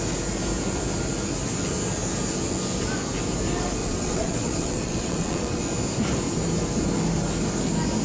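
Steady electrical hum over a constant noise, a little stronger in the second half, with one sharp click about six seconds in.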